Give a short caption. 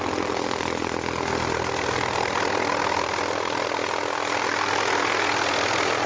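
Small turbine helicopter (Hughes 500 type) running close by.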